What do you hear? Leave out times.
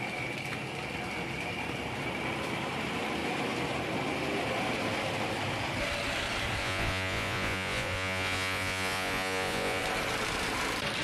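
Jouef HO-scale 140 C model steam locomotive running along the track with its train of wagons: a steady small-motor whir with a faint high whine, plus wheels rolling on the rails.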